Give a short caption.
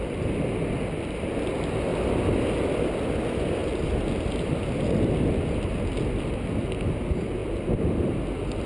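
Wind rushing over the microphone of a moving bicycle, a steady low rumble that swells and eases, with the tyres rolling on pavement beneath it.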